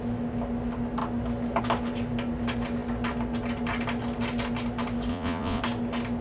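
A hand ratchet clicking in quick strokes as the fuel pressure regulator's mounting bolts are tightened on the firewall. A couple of louder metal knocks come about one and a half seconds in, then a long run of fast clicks through the second half, over a steady low hum.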